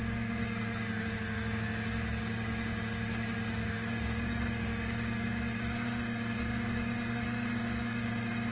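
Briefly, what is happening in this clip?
Steady engine and propeller drone of the aircraft carrying the camera, holding one even pitch, with a thin high whine above it.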